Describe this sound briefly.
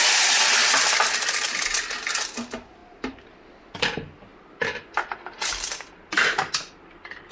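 Dry soybeans poured into the empty clear jar of a 2200 W Shark power blender.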